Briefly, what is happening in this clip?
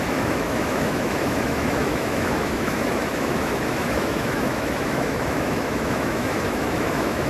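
Flood-swollen river pouring over a low weir.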